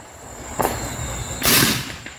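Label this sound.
fireworks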